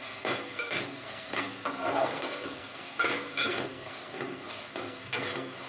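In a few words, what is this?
frying food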